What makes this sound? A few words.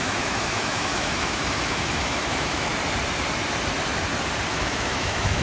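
ambient noise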